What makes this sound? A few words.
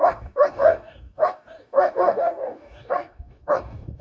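dog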